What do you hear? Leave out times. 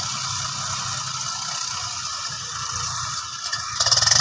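Swaraj 744 tractors' three-cylinder diesel engines working hard under heavy load, hauling a tractor and loaded trolley through deep mud.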